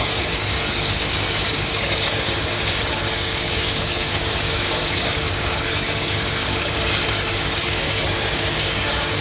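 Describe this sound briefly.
TIG welding arc burning steadily on a steel pipe while filler rod is fed in by hand, an even hiss.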